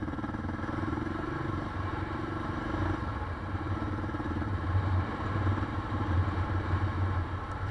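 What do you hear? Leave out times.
Motorcycle engine running close up as the bike is ridden over a rough dirt track.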